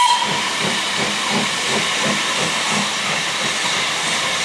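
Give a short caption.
LSWR M7 tank locomotive 30053 working a goods train.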